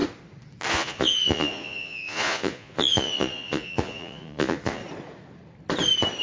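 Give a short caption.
A 100-shot, 0.8-inch firework cake firing: a long, uneven run of sharp bangs from the launches and bursting shells. About ten of the shots carry a whistle that drops quickly in pitch.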